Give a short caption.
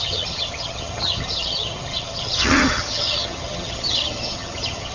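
Outdoor ambience of many small birds chirping and singing all the way through, over a steady low hum.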